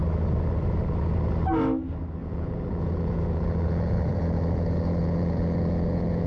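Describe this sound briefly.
MAN LE280B 4x4 truck's diesel engine running steadily on the move.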